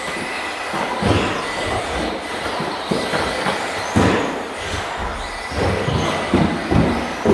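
Radio-controlled two-wheel-drive racing cars running on an indoor track: a steady whirring of motors and tyres, broken by repeated knocks as the cars land jumps or hit the barriers.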